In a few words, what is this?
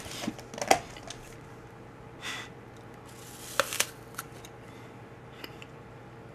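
apple bite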